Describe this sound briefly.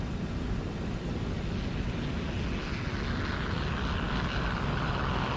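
Propeller aircraft's piston engine running with a steady deep drone.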